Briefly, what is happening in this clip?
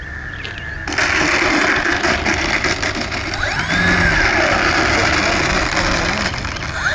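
Electric motors and propellers of FMS PT-17 Stearman radio-control biplanes whining, the pitch rising and falling as the models pass and manoeuvre.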